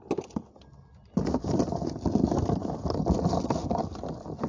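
A few light knocks, then from about one and a half seconds in, wind rumbling on the microphone for about three seconds.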